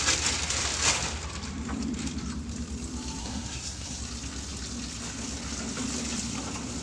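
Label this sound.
water tap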